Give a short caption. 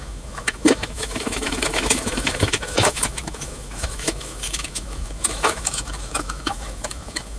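Plastic parts of a Gtech AirRam cordless vacuum clicking and tapping as they are handled and fitted together, with a few sharper knocks.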